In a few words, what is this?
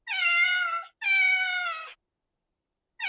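frog, cat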